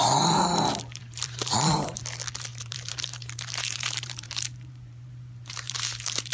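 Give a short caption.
Plastic food wrapper crinkling and crunching as a dog eats from it, in dense irregular crackles.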